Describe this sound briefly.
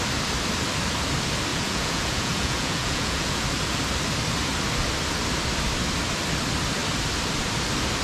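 A steady, even rushing noise with a deep rumble underneath, unchanging and without distinct events.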